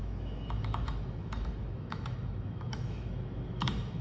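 Logitech POP Keys wireless mechanical keyboard with round typewriter-style keycaps, keys pressed one at a time in an unhurried sequence: about eight separate clacks at uneven spacing, the loudest a quick double near the end. A steady low hum runs underneath.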